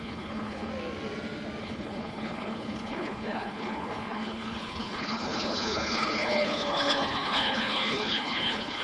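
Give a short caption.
Small engine of a radio-controlled model powered parachute running with a steady drone, its pitch sliding slowly down and back up as the model comes in to land.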